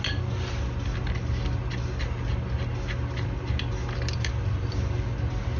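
Small metal clicks of Norton Commando gearbox parts being handled and lifted off the inner cover's shafts: one sharp click about half a second in, two more a little after the middle, over a steady low hum.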